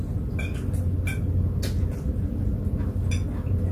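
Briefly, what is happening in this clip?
Metal chopsticks and a spoon clicking and clinking against plates, bowls and a soup pot as two people eat, in scattered short ticks.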